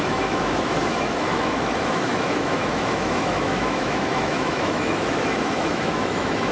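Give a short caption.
Paper-processing production machinery running steadily: a loud, constant mechanical noise with a few faint steady whining tones on top.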